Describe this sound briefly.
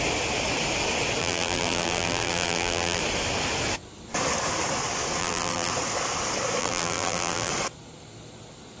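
Steady rushing of a river flowing over rocks.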